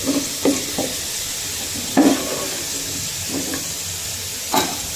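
Crisp-fried potato sticks sizzling in hot oil in a nonstick frying pan. A wooden spatula knocks and scrapes against the pan as the potatoes are lifted out, with sharper knocks about two seconds in and near the end.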